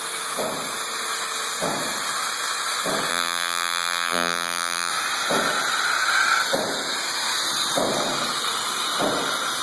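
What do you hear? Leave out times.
Compressed-air-powered industrial vacuum cleaner running: a steady rushing hiss of air through its suction head and hose.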